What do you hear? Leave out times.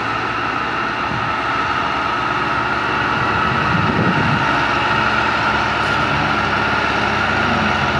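Massey Ferguson tractor diesel engines running hard under heavy load as one tractor pushes the other's loaded earth trailer; a steady engine drone that grows gradually louder.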